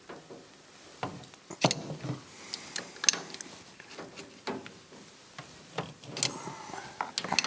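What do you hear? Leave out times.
Two steel crescent wrenches clinking and knocking against a brass drain-valve fitting and each other as the fitting is worked loose from its pipe. The sounds are irregular sharp metal clicks, some with a short ring.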